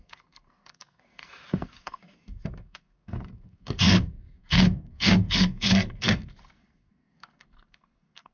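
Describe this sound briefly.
Milwaukee cordless drill-driver driving the screws of a Bryant air handler's sheet-metal access panel, in several short bursts, with knocks and scrapes of the metal panel in between.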